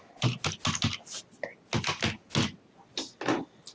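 Typing on a computer keyboard: a quick, irregular run of keystrokes, with a short pause shortly before the end.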